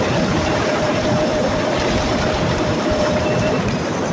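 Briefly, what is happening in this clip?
Onboard sound of a stock Kyosho Fazer Mk2 electric RC car running fast on asphalt: a steady motor and gear whine over a loud rush of tyre and wind noise.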